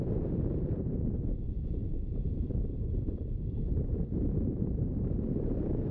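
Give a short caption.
Airflow buffeting the microphone of a camera mounted on a hang glider's wing in flight: a steady, loud, low rushing wind noise.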